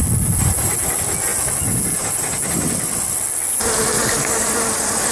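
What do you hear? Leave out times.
Steady high-pitched chorus of insects.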